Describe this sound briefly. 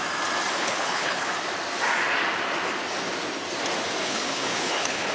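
Simulated earthquake effects in a studio-tour attraction: a steady, loud rushing and hissing noise that runs on without a break, with a few sharp knocks scattered through it.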